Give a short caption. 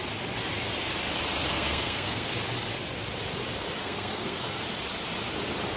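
High-pressure washer jet spraying water onto a car's body.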